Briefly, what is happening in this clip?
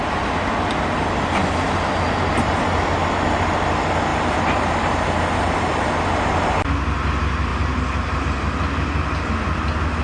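Class 70 diesel-electric locomotive passing and moving away.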